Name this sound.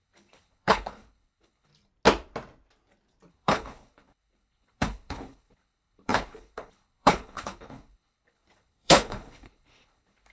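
knocking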